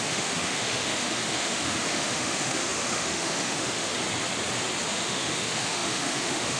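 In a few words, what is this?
waterfall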